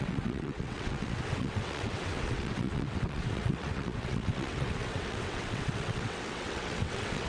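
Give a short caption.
Small waves washing in and out over the shallows at the sea's edge, with steady wind noise on the microphone.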